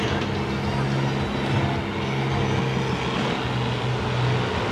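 Combine harvester engines idling, a steady low hum with no impacts.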